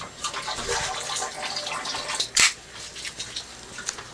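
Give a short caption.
Water running from a tap into a sink in three spells, with a few sharp knocks against the sink.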